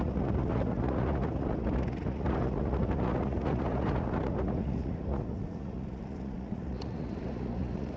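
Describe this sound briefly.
Fire helicopter's engine and rotor running on the ground, under heavy wind buffeting on the microphone.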